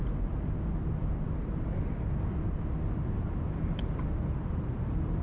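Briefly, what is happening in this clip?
Steady city road-traffic noise, mostly a low rumble.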